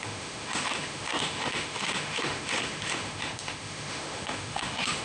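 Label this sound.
screwdriver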